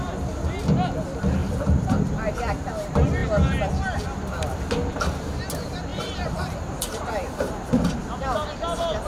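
Indistinct voices of people talking around the microphone, with several short low thumps in the first half and again near the end.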